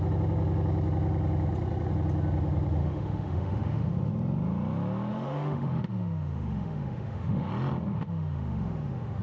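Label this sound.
car engine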